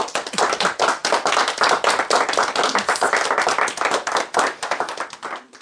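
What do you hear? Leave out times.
Applause: a few scattered claps.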